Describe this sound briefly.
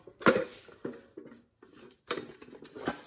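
Close-up handling of a character-shaped plastic nail polish bottle with a metal cap.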